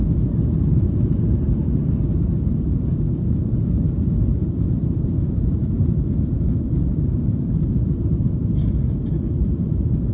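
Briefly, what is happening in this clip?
Boeing 737 jet engines and runway rumble heard inside the cabin as the plane starts its take-off roll.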